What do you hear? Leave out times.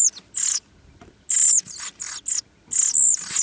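Pied flycatcher nestlings begging with fast, high-pitched calls in repeated short bursts.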